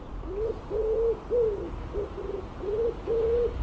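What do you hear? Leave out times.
A wood pigeon cooing: a repeating run of soft, low notes.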